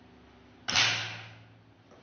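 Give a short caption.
Metal clacks of a restored 7.62 mm light machine gun's action being worked by hand. There are about a dozen sharp strokes, several in quick pairs, each ringing briefly.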